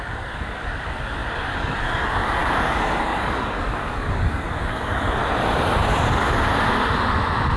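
Wind rushing over a bicycle-mounted camera's microphone while a sedan overtakes, its tyre noise growing louder and loudest about five and a half to six and a half seconds in.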